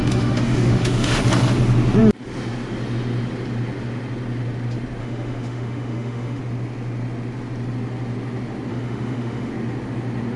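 Steady low hum of a running electric household appliance, cut off by a sudden brief dropout about two seconds in and again near the end, and a little quieter after the first.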